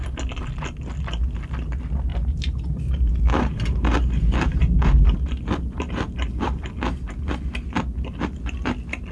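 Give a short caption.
Close-miked chewing of pork and soup from spicy sundae-gukbap, with many small clicks and scrapes of wooden chopsticks and a spoon against the pan. A steady low hum from wind and rain runs underneath.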